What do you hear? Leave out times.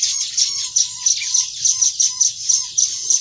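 Baya weaver colony chattering: a dense, continuous wash of rapid, high chirps from many birds at once.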